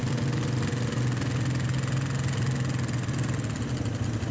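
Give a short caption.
Off-road vehicle engines (a quad ATV and a side-by-side UTV) running steadily at low trail speed, with a deep, even hum.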